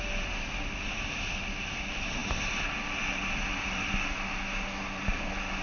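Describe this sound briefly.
Kawasaki 650 TS jet ski's two-stroke engine running steadily under way, with water rushing past the hull.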